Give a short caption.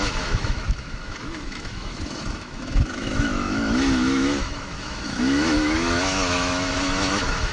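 Motocross bike engine heard from a camera on the bike, revving up through each gear and easing off again and again as it is ridden round a dirt track, over a constant rumble of wind and bumps.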